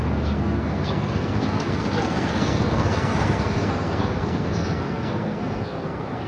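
Steady outdoor background noise with a low rumble that fades about a second in. Small birds give short, high chirps several times over it.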